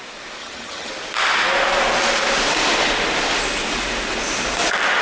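Table tennis ball clicking sharply off bat and table a couple of times near the end, as a serve starts a rally. A steady hiss starts suddenly about a second in and runs under it.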